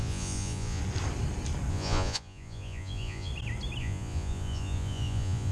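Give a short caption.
Small songbird chirping a run of quick, falling chirps.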